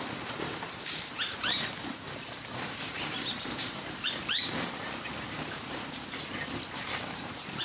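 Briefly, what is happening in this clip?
Hummingbirds squabbling at a feeder: a near-continuous twitter of very high, squeaky chip notes.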